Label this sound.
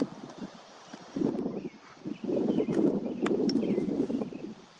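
wind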